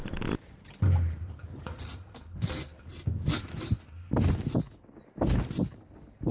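Someone bouncing on a garden trampoline: a series of thuds as the feet land on the mat, about one a second. Before them, a zipper on the trampoline's safety net running, cutting off about half a second in.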